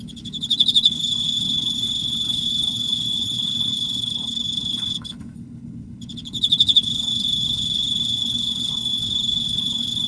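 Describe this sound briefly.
Male Emma field cricket (Teleogryllus emma) singing.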